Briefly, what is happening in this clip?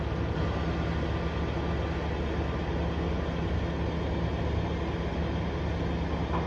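Passenger train of Intercity coaches rolling past at a station: a steady rumble of wheels on rail with a low hum underneath.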